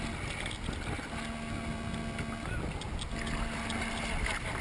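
Water sloshing and lapping against an inflatable inner tube drifting on a lazy river, heard close to the water's surface as an even, continuous wash.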